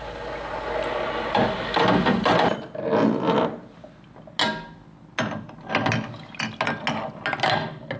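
Glass jars clinking and knocking against an enamel basin and against each other as they are set into water and shifted with wooden tongs, a dozen or so irregular knocks, with water sloshing in between.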